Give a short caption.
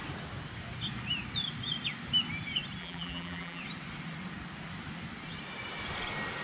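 Steady high-pitched chorus of insects in a tropical forest, with birds chirping and warbling at intervals over it.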